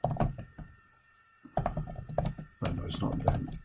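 Typing on a computer keyboard in bursts of keystrokes: a short run near the start, then longer runs from about two seconds in until near the end.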